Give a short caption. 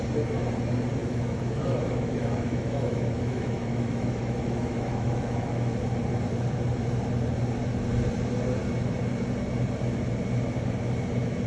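Light helicopter hovering overhead, its rotor and turbine engine running steadily as it lifts a long cable-slung aerial saw off the ground.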